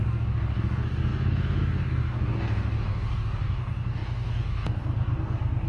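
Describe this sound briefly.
Triumph Street Twin's 900cc parallel-twin engine running through its exhaust on the move, revs rising and falling.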